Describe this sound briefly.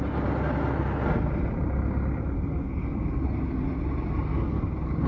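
Truck engine running close by, a steady low rumble.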